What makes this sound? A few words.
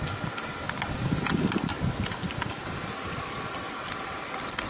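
clicks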